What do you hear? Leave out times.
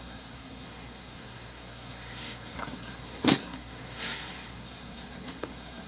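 Modern Fan Co Cirrus Hugger ceiling fan with a General Electric stack motor running on medium speed: a faint, steady hum.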